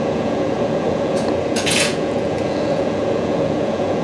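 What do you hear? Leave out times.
Steady hum of bench equipment at a microsoldering station, with two light metallic clinks.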